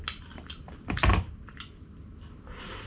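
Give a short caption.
Close-miked eating: a person chewing and biting food.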